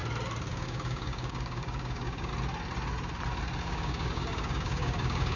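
Sonalika DI 35 tractor's diesel engine idling steadily, a low even chug.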